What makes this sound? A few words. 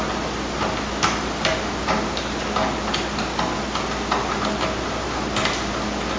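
bicycle pedal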